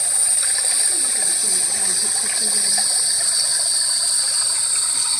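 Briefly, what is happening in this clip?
Shallow rocky creek trickling and burbling steadily over stones.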